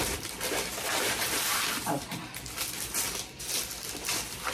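Plastic protective wrap crinkling and rustling in irregular handfuls as it is pulled off a new handbag's handles.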